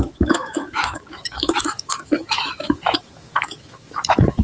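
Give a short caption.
Close-miked chewing of spicy instant noodles: irregular mouth clicks and smacks.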